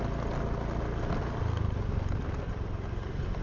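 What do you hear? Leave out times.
Motorbike engine running steadily while riding along a road, with wind and road noise.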